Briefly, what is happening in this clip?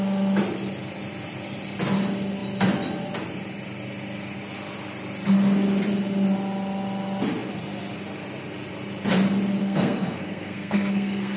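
Two-die paper plate making machine running.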